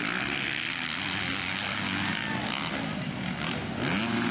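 Several motocross bikes racing through a dirt-track turn, their engines revving up and down between gears. About four seconds in, one bike passing close revs up sharply and gets louder.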